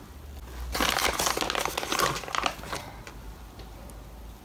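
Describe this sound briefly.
Crinkling of a hand-made paper package with a glossy, taped surface as hands set it down and press it flat.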